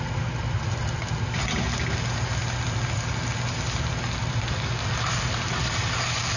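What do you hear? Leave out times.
Food sizzling in a frying pan over a steady low hum.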